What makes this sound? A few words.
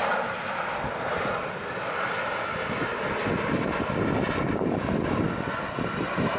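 jet airliner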